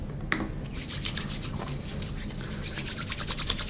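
One press of a pump bottle of alcohol-based hand rub about half a second in, then hands rubbing together briskly in quick, even strokes to spread the rub.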